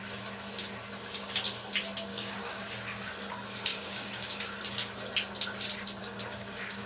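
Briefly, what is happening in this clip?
Water spraying from a handheld shower hose and splashing over a person's body onto the floor, a steady hiss with frequent sharp splatters.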